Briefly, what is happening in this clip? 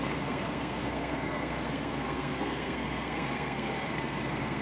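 Steady engine drone of fire apparatus running at the scene, holding a constant pitch with a faint steady whine above it and no change in speed.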